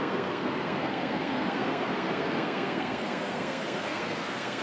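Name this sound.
waterfall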